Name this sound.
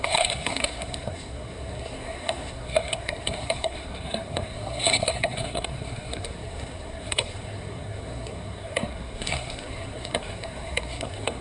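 airsoft gun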